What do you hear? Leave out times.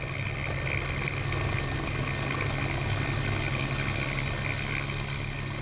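Agusta A109S twin-turbine helicopter lifting off, its main rotor beating and engines running at takeoff power.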